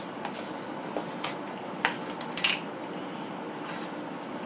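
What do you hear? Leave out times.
Scattered light clicks and taps of a small jar of baking powder being handled and its lid taken off, over a steady faint background hiss.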